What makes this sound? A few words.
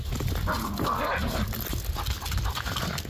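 puppy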